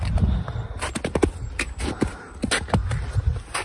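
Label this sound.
footsteps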